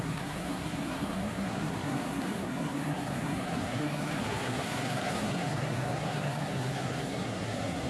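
Toyota Alphard minivan's engine idling, a steady low hum.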